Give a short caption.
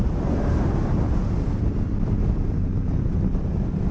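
Honda Africa Twin DCT's 998 cc parallel-twin engine running steadily under way.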